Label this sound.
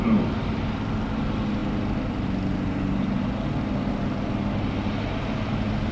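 offroad buggy engine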